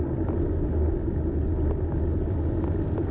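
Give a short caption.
Steady rumbling noise from a bicycle-mounted camera while riding: wind on the microphone and tyre and road noise, with no change in level.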